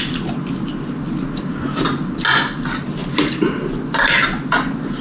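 A few faint, scattered clicks of spoons against ceramic bowls and plates while eating, the sharpest about two seconds in, over a low steady room hum.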